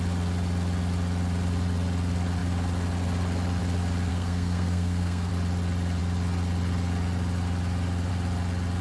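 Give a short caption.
Drone's propellers and motors humming steadily in flight.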